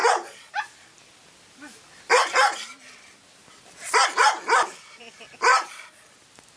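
A large dog barking in short bursts of two or three sharp barks, about ten barks in all, with short pauses between the bursts.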